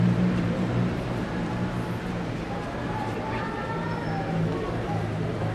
Strada Mureșenilor, Brașov, Romania - 2016 Christmas in Brasov
Soundscape on a central street in Brasov, Romania. A church bell ringing, voices, traffic. Some kids in the distance try to sing a carol to ask for money. Recorded with Superlux S502 Stereo ORTF mic and a Zoom F8 recorder.